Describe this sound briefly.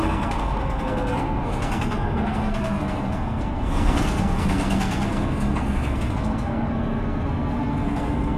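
Mercedes-Benz O530 Citaro city bus with a ZF Ecomat automatic gearbox under way.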